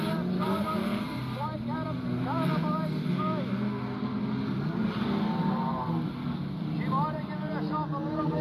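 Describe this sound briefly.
Several speedway junior sedans racing on a dirt oval, their engines running steadily with repeated rises and falls in pitch as the drivers come on and off the throttle through the turns.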